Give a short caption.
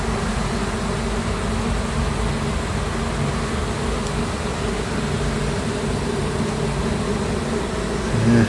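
Honeybees buzzing in a steady drone around an open hive.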